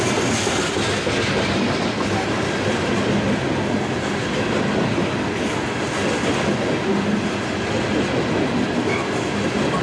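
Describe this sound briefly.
A CSX freight train's cars rolling past, with the steady, loud noise of wheels running over the rails and no change for the whole stretch.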